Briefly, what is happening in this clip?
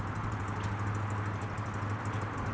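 Citroën 2CV's air-cooled flat-twin engine running.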